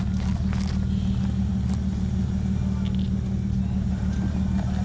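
Jeep Wrangler's engine running steadily at low revs as it crawls over rocks and gravel, with a few light clicks over the engine sound.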